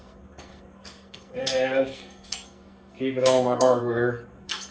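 Loose steel bolts clinking against a small round metal parts tray, several sharp separate clicks and rattles, between a few spoken words.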